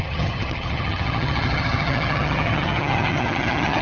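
A motor vehicle's engine running with an even, fast pulse, growing steadily louder. There is one sharp click a little under a second in.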